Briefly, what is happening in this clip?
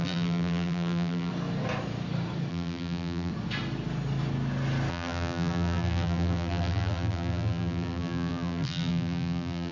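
Sharp clicks and knocks, about nine scattered through, as a cloth-covered bird cage is unhooked from its hanger and handled, over a steady low hum.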